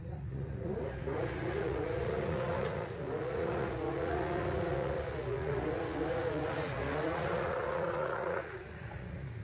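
Turbocharged drag car engine held at high revs for a burnout, its pitch wavering up and down, cutting off abruptly about eight and a half seconds in.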